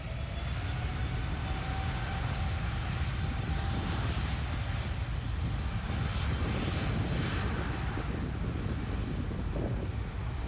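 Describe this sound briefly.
Airbus A330-900 airliner's Rolls-Royce Trent 7000 turbofans spooling up to takeoff thrust.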